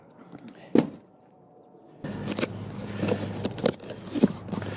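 Cardboard boxes and packaging being handled: one sharp knock about a second in, then a run of rustles and clicks over a steady low hum.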